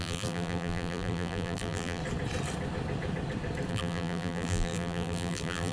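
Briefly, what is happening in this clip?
A small engine running steadily, with sharp clicks and crunches scattered throughout as cooked food is torn apart by hand and chewed.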